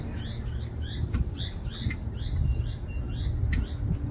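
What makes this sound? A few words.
window wiping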